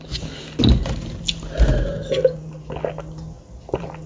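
Close-miked mouth sounds of eating: chewing and small smacking clicks, with a couple of low bumps about one and two seconds in, over a faint steady hum.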